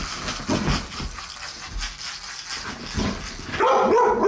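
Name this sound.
dog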